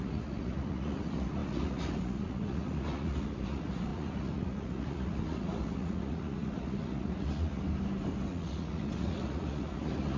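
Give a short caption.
Bombardier R142 subway car running through the tunnel, heard from inside the car: a steady loud rumble of wheels on rail with a constant low hum and a few brief clicks.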